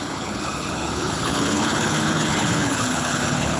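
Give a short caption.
Mack MRU front-load garbage truck with a Wittke body working a container.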